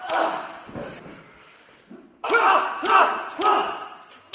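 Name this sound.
body falls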